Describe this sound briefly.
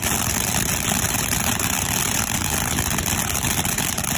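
Ground fountain firework spraying sparks with a loud steady hiss and dense crackling.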